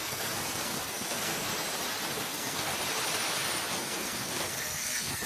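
Angle grinder with a cut-off disc cutting into a flat bar of truck leaf-spring steel: a loud, steady high-speed whine and grinding hiss of the abrasive disc biting metal.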